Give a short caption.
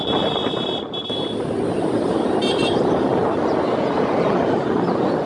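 Wind buffeting the microphone over road and engine noise from a moving two-wheeler, with several high-pitched horn toots.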